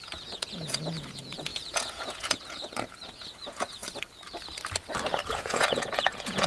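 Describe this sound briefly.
A dog and tabby cats eating dry kibble: irregular crunching and small clicks of food against an enamel bowl and a bamboo tray. Chickens cluck in the background.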